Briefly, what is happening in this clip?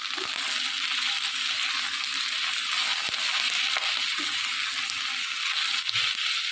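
Sliced onions sizzling in hot mustard oil in a stainless steel kadhai, stirred with a metal slotted spatula.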